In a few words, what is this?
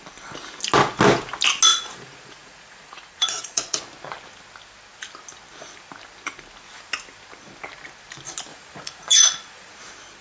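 spoon and bowl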